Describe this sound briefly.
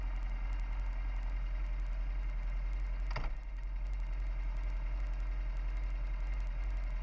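A vehicle engine idling steadily close to the microphone, an even low rumble with no change in speed.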